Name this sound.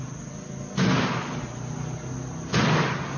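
banging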